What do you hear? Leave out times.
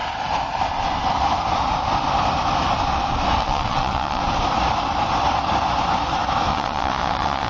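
Home-built jet engine made from a turbocharger and a combustion can, running loudly with a steady rush and whine.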